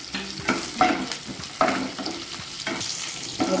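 Tempering spices, green and dried red chillies, garlic and curry leaves, sizzling as they fry in a nonstick frying pan. They are stirred with a spatula that scrapes and knocks against the pan several times.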